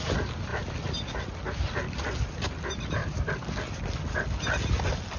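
Brindle Akita dog making short, high whimpers, often two close together, over a steady low rumble.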